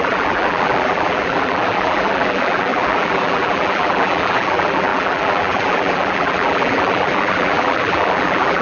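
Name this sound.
river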